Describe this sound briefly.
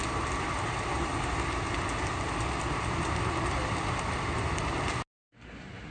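Steady low engine-like rumble with a faint steady hum, under scattered faint sharp pops from the burning gas-canister lorry.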